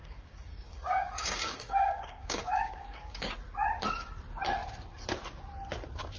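A dog barking over and over, about two barks a second, starting about half a second in.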